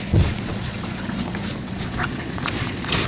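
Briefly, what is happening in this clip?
German shepherd puppies eating soft, mashed food from a stainless steel pan: wet lapping, chewing and smacking, heard as a run of irregular small clicks and crackles.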